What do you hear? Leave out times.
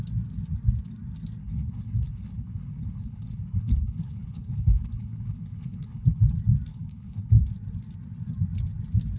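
Road noise heard from inside a moving car.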